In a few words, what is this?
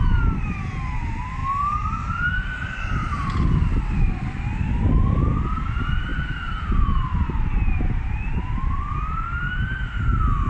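ambulance siren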